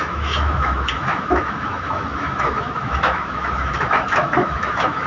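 Small irregular plastic clicks and ratcheting as a ring light's phone holder clamp and ball joint are handled and adjusted, over a steady faint high tone.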